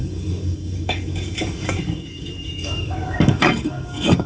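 A few metallic clanks and knocks as pieces are laid against a square metal tube, the tube ringing briefly after some of them; the loudest is a quick double clank about three and a half seconds in. The angle grinder is not running.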